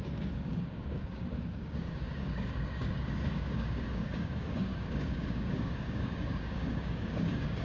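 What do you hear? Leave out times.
Norfolk Southern diesel locomotives rolling past, a steady engine rumble with wheels clicking over rail joints.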